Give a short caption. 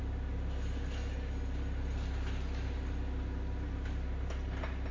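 A steady low mechanical drone with a constant hum, unchanging throughout, with a few faint clicks.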